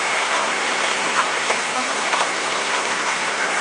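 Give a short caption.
A horse's lips and tongue licking from a person's palm: faint, irregular wet clicks and smacks.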